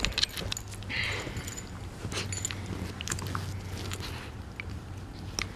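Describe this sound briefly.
Beagle puppy play-biting and mouthing close to the microphone, with scattered small sharp clicks and short rustling noises.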